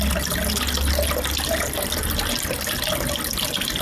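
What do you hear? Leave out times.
Aquarium water running and splashing steadily, with fine bubbling clicks and a low hum underneath.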